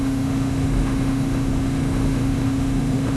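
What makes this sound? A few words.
hum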